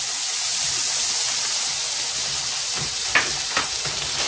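Burger patties and melted butter sizzling on an electric flat-top griddle, a steady hiss. Two light clicks come a little past three seconds in.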